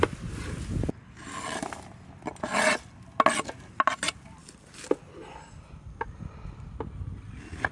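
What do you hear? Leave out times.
Food being cut by hand on a wooden cutting board: irregular knife knocks, some in quick runs, with a few longer scraping strokes among the first of them.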